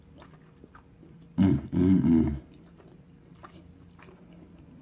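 A man chewing a mouthful of baked chicken, with a loud closed-mouth "mmm" of enjoyment about one and a half seconds in, a short hum then a longer one. Faint chewing noises come before and after.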